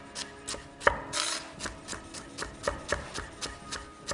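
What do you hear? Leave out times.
Chef's knife rapidly slicing celery on an end-grain wooden cutting board.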